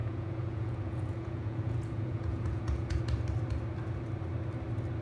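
A steady low background hum, with a few faint soft taps and ticks as hands fold and pat a sheet of puff pastry dough on a marble worktop.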